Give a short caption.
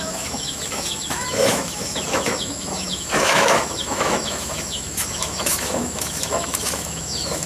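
Scattered knocks and clatter from handling an old motorbike and its plastic body panels.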